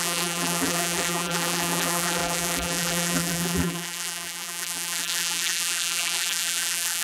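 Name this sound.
steam locomotive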